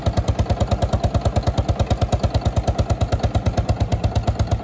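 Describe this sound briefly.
Vintage tractor engine running with a loud, rapid, even firing beat.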